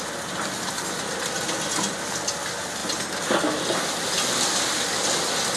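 Demolition excavator's jaws crushing a concrete building, with the crackle and clatter of falling debris over a steady hiss of water spray for dust control. A brief louder sound comes about three and a half seconds in.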